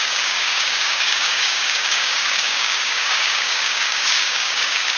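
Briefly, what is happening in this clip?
Steady rain falling, an even hiss with a few scattered louder drop hits.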